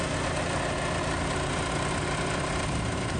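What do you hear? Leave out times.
Iseki TA-C55 crawler tractor's diesel engine idling steadily.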